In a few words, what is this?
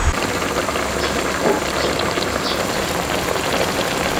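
simmering pot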